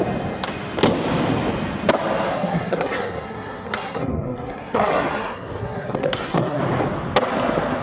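Skateboard wheels rolling on a smooth skatepark floor with a steady rumble, broken about every second by sharp clacks as the board pops and lands on and off the blocks.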